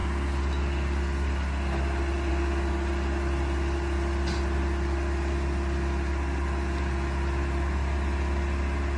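An engine running steadily at idle: an unbroken low hum with a steady tone above it.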